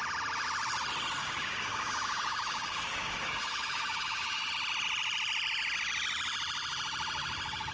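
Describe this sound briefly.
Emergency vehicle sirens on the road.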